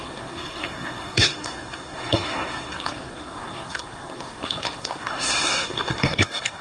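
Two people eating chow mein noodles: quiet chewing, with a few sharp clinks of forks on steel plates, the loudest about one and a half seconds in, and a short slurp of noodles near the end.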